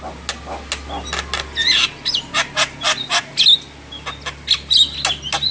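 Javan myna singing a rapid, busy string of sharp clicks and short chattering, whistled notes.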